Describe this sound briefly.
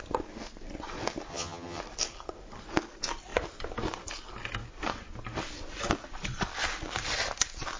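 Close-miked crunching and chewing of shaved ice topped with matcha and milk powder, with a spoon digging into the ice: a dense, continuous run of crackling crunches.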